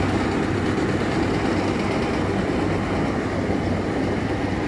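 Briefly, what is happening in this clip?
Rice combine harvester running steadily while cutting rice: a continuous engine hum with a pulsing low beat under a broad mechanical clatter, gradually fainter as the machine moves away.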